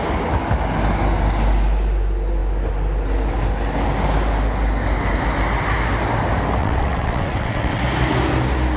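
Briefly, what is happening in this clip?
Steady road traffic noise: cars and trucks driving past close by on the roadway.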